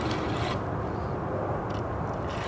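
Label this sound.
fishing reel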